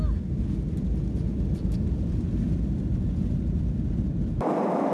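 Airliner cabin noise while the plane rolls on the runway: a loud, dense low rumble of engines and wheels. About four and a half seconds in it changes abruptly to a steady hiss.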